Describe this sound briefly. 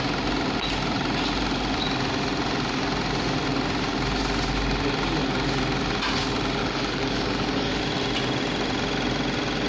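Steady machine hum from a powered-on ISA T3000 transformer test set, with a few sharp clicks from its controls being worked.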